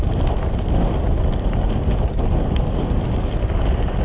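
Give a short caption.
Wind rushing over the microphone of a moving mountain bike, with the rolling noise of the ride on a dry, dusty trail.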